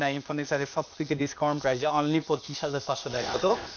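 Speech only: a man talking in Bengali.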